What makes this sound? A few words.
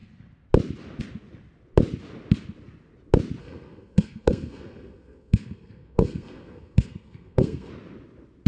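firework battery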